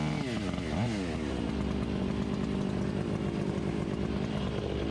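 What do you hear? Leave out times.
Chainsaw engine running close by, revving up and dropping back a few times.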